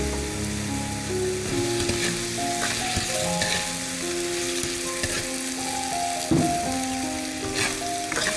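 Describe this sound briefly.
Hot oil sizzling in a frying pan as okra pods go in among fried garlic and dried chillies, with a few sharp clicks and knocks against the pan.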